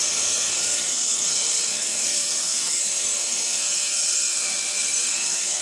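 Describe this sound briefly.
Table saw ripping a bevel along a wooden board with the blade tilted, fed past a featherboard: a steady running whine.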